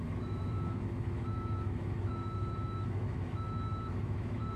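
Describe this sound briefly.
CAT mini excavator's diesel engine running steadily as it tracks up a steep loading ramp.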